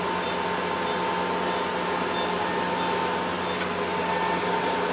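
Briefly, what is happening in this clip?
Iseki ER470 combine harvester running steadily, heard from inside its cab: a constant engine and machinery drone with a steady hum.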